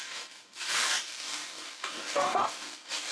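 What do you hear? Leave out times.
Plastic packaging bags rustling and crackling in irregular bursts as parts are handled and pulled from a cardboard box.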